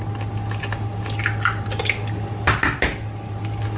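A raw egg being cracked open into a stainless steel mixing bowl: a few light clicks of shell, then two sharp knocks about a quarter second apart just before three seconds in as the shell breaks.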